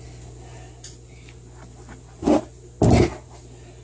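Two thuds on a carpeted floor about half a second apart, the second louder and longer: a person's feet and body landing from a gainer backflip and falling, a failed landing.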